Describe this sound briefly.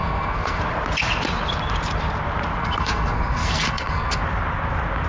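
Tennis rally on a hard court.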